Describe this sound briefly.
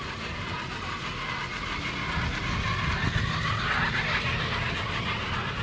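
Chairlift running: the haul cable and the chair's grip rumble and hiss over a lift tower's sheave wheels as the chair passes the tower.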